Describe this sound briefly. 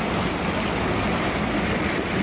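Shallow river rushing over rocks and rapids: a steady, loud wash of running water.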